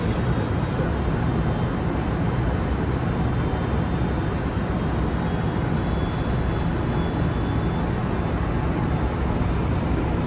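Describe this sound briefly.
Steady airflow and air-conditioning noise on an airliner flight deck during the approach, a constant low rush with no change.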